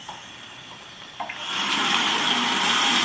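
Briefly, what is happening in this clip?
Bathroom sink faucet being turned on.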